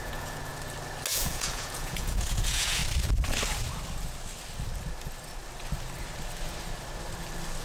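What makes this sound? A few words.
crossbow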